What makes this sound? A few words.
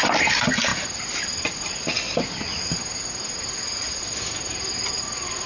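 hammer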